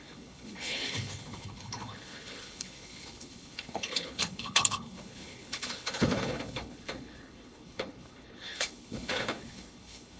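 Scattered light metallic clicks and knocks from an adjustable wrench working a reverse-twist bolt extractor set in a broken bolt in a cast-iron engine block, as the seized bolt refuses to come loose. The clicks come irregularly, mostly in the second half, with one duller knock about six seconds in.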